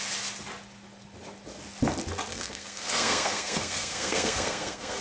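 Rustling of a costume coat and its packaging being handled, with one sharp knock about one and a half seconds in. The rustling grows louder and denser from about two and a half seconds in.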